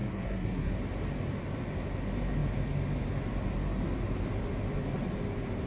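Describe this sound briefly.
Steady low rumble with a hiss over it: the background noise inside a moving observation-wheel capsule.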